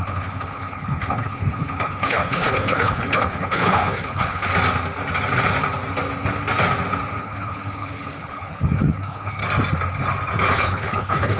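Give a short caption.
Hydraulic excavator's diesel engine running under load with a steady hydraulic whine while it loads soil into a dump truck.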